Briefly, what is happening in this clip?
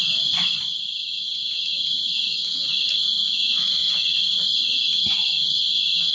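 Steady chorus of night insects, a continuous high-pitched trilling like crickets, with a few faint clicks and taps.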